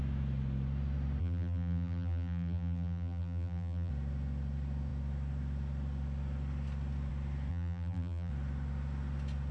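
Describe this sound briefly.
Kubota BX23S tractor-loader-backhoe's three-cylinder diesel engine running steadily while the backhoe digs a trench.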